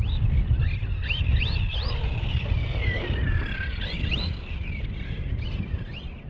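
Redcat Kaiju 1/8-scale RC monster truck's Hobbywing four-pole brushless motor, run on 6S, whining as it revs up and down again and again under hard throttle, with one long falling sweep midway, over a steady low rumble.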